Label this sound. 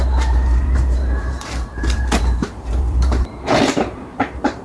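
wooden plank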